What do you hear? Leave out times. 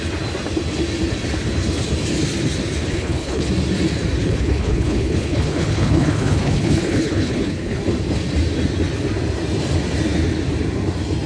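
Freight cars rolling past on steel wheels.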